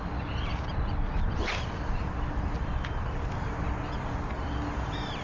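A spinning rod swishing through the air in a single cast about one and a half seconds in, followed by a faint high hiss that fades out near the end. Birds chirp faintly in the background.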